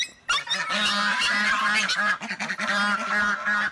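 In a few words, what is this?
goose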